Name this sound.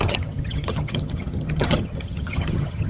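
outboard motor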